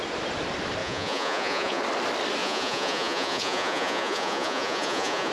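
Steady rush and splash of shallow creek water as a person wades across a rocky creek. It gets louder about a second in, and there is a single short click near the middle.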